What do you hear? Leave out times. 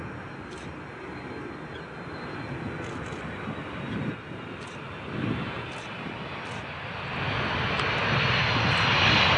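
Boeing 747-400's four jet engines building from a faint rush into loud, steady jet noise.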